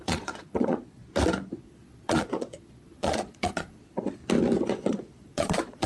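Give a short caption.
Small plastic PocketBac hand sanitizer bottles being handled and set down one at a time while being counted.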